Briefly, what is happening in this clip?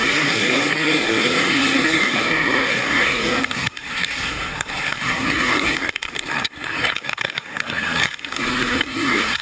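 Enduro motorcycle engine ticking over quietly, with a couple of sharp clicks.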